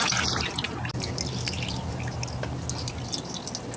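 Engine oil dripping and trickling off a just-removed 4G63 oil pump into a plastic tub, in many small drips over a low steady hum.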